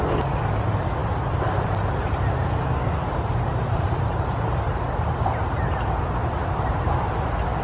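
Steady low outdoor background rumble, with a few faint short chirps over it.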